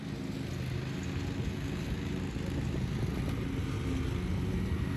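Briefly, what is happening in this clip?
Lawn mower engine running steadily.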